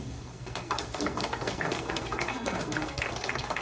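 A small audience applauding: scattered, irregular hand claps that begin about a second in and continue.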